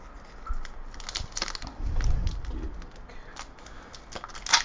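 Hockey card pack wrapper crinkling and trading cards being handled: scattered sharp crackles, louder near the end, with a dull low thump about two seconds in.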